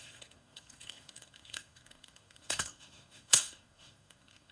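Plastic clicks and clacks from a red toy firecracker gun being handled, with two sharper snaps a little under three and about three and a half seconds in.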